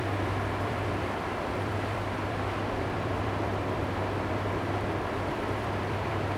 白沙屯漁港, Tongxiao Township - On the beach of the fishing port
On the beach of the fishing port, Sound of the waves, Fireworks sound
Zoom H2n MS+XY